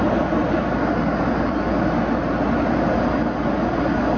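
Steady cabin noise of a Boeing 767-300 in flight: a constant drone of engines and rushing air heard from a passenger seat.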